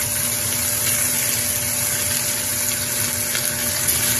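Mangrove snapper fillets sizzling in hot oil in a nonstick frying pan: a steady hiss with faint crackles, briefly louder near the end as another fillet is laid in.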